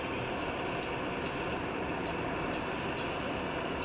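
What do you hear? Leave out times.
Hose-fed gas blowtorch burning steadily with a constant rushing hiss as its flame plays on a motorcycle brake shoe.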